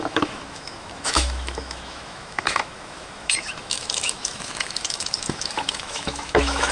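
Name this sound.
water tap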